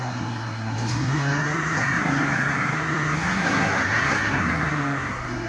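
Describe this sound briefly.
Truck engine revving hard under load.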